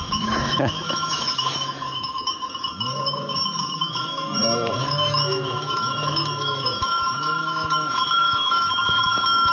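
Sheep bleating in a flock over the steady ringing of many sheep bells, with one higher call near the end that falls in pitch.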